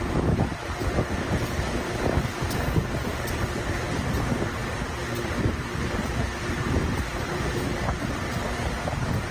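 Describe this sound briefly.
Passenger train running along the track, heard from an open carriage window, with wind rushing over the microphone in a steady noise.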